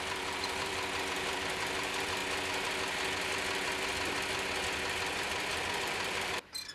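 John Deere 4020 tractor engine being turned over as the tractor is tow-started behind a pickup truck, a steady, even engine sound. It cuts off suddenly about six and a half seconds in, leaving quieter scattered clicks.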